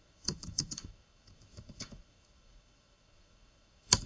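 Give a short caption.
Computer keyboard typing in short bursts.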